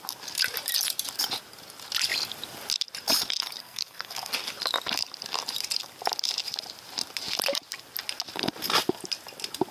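Irregular crackling clicks and crunches from churning water and ice in an ice-fishing hole as a hooked lake trout thrashes in it, a dense scatter of sharp ticks with no steady tone.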